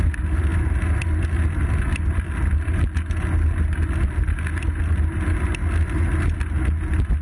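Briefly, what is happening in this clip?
Loud, steady rumble of wind and road vibration picked up by a GoPro Hero 2 camera in its housing, mounted on the seat post of a moving bicycle. A single click.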